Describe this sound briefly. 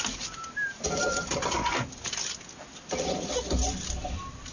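Metal tongs clicking and scraping against a stovetop grill grate and a paper plate as grilled shrimp and broccoli are lifted off, with short bird calls in the background.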